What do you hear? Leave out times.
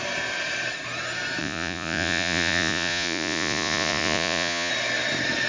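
Electric hand mixer running steadily, its beaters whisking batter in a glass bowl.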